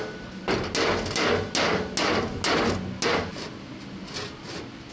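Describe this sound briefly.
Clusters of hammer blows ringing on a rusted, perforated steel ammunition-rack panel as it is straightened.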